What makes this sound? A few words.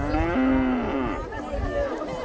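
cow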